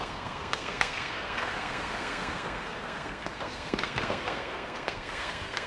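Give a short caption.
Ice hockey skates scraping across the ice, with sharp clacks of sticks striking the puck and ice several times.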